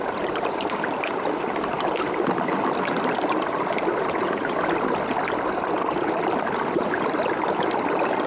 everything is frozen: cracking, moaning trees in wind, little river in the valley